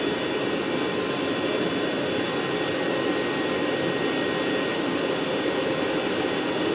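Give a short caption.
Steady rushing whine of aircraft turbine machinery running, with a few high steady tones held throughout and no change in pitch or level.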